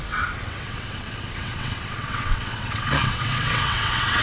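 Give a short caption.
Off-road trail motorcycle crossing a river ford.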